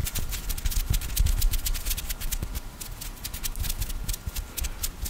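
ASMR hand sounds right at the microphone: fingers fluttering and skin rubbing, giving a dense run of crisp, irregular clicks and crackles. Low thumps and rumbles come from the hands moving close to the mic.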